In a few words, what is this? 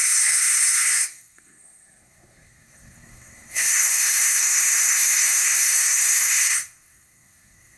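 air hiss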